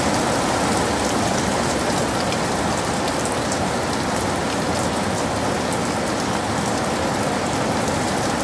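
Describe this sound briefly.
Steady rainfall: an even hiss with fine scattered drop ticks, unchanging throughout.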